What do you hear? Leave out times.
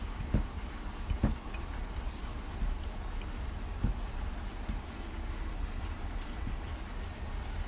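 Steady low background rumble with occasional short metallic clicks and knocks of a wrench working a welded-on exhaust stud on a cast aluminium LSX cylinder head.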